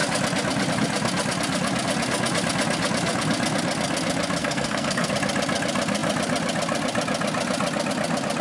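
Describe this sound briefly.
John Deere styled AR tractor's two-cylinder engine running steadily as the tractor is driven slowly.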